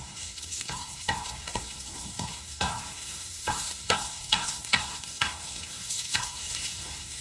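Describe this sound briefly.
Wooden spoon stirring rice and tomato paste in a nonstick frying pan, repeatedly knocking and scraping the pan so it rings briefly, over a steady sizzle of frying.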